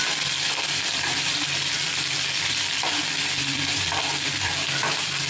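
Sliced onion and green chilli sizzling in hot oil in a metal kadai while being stirred with a steel ladle, which scrapes and knocks against the pan a few times in the second half.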